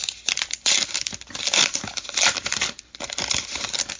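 Trading card pack wrapper being torn open and crinkled by hand, in a string of sharp crackling bursts, the loudest about a second in, dying down near the end.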